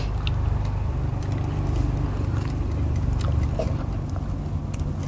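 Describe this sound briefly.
Two people eating with chopsticks from small porcelain bowls: scattered light clicks of chopsticks on the bowls and the sound of chewing fried fish and rice, over a steady low rumble.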